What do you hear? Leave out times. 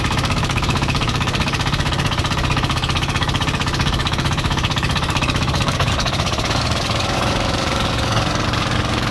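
Small single-cylinder diesel inboard engines of an outrigger boat running steadily under way, a fast, even clatter.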